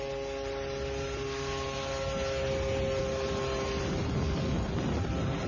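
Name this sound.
ultralight aircraft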